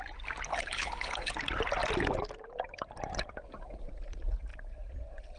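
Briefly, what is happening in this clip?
Pool water splashing loudly around a GoPro at the surface.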